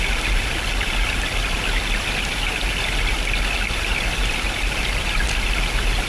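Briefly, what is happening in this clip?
Steady rush of flowing river water, heard underwater through a submerged camera's housing, with a low rumble beneath it.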